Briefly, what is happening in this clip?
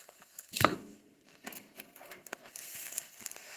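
Footsteps and handling noise on rocky ground: scattered crunches and clicks.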